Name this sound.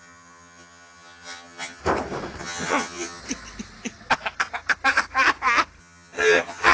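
car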